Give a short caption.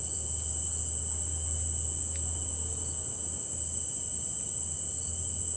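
Night insects, crickets, chirring in a continuous high-pitched drone.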